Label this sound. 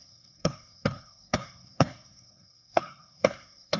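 wood chopping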